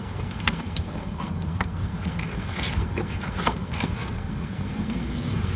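A new cabin air filter being slid by hand into its plastic housing behind the glovebox of a 2015 Toyota RAV4: a sharp plastic click right at the start, then scattered small clicks and rubs of the filter frame against the housing, over a steady low hum.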